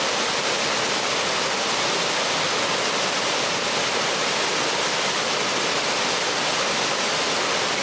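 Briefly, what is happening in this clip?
Greer Spring's spring branch rushing over rocks and fallen logs in a steady hiss.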